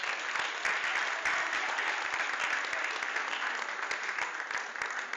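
Audience applauding: dense, steady clapping that eases a little near the end.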